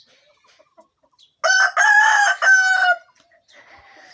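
A rooster crowing once, about one and a half seconds in: one call in three linked parts, the last held longest.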